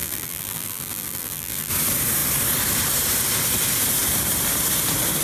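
A hot-air balloon's propane burner firing: a loud, steady roar of burning gas that holds without a break.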